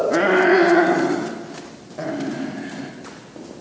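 A man making an airplane engine noise with his voice: a steady hum held for over a second, then a second, shorter one.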